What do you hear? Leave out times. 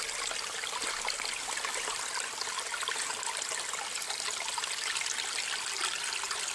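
Small shallow creek trickling over stones and leaves, with water gurgling into a bottle as it is dipped in and filled.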